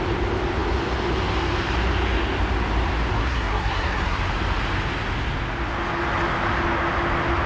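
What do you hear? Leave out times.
Distant Boeing 747-8 jet engines running at taxi power.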